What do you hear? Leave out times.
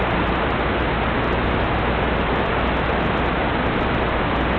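Steady loud hiss with a low hum underneath, unchanging throughout: the static of an analog 1.2 GHz FPV video link's audio channel as recorded in the goggles.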